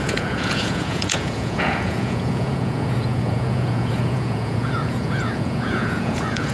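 Canada geese honking: a short run of faint calls in the second half. A single sharp click about one and a half seconds in is the loudest sound.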